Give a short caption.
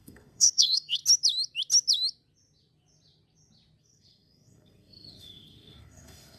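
Cinereous tit (gelatik wingko) singing.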